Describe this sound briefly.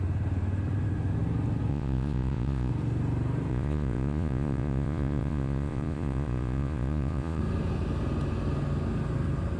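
ATV engine running steadily while riding, its pitch rising and falling slowly as the speed changes.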